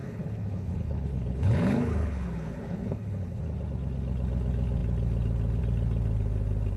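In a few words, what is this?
car exhaust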